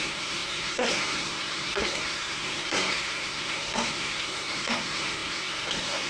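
Potato chunks frying faintly in a pan while a plastic spatula stirs them, with light taps of the spatula against the pan about once a second.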